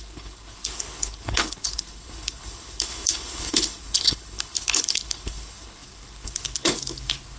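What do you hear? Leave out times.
A snap-off utility knife blade cutting through a hard bar of soap.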